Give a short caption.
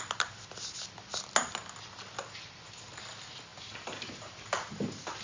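Small toy balls bouncing and skittering on a wooden floor as cats bat them.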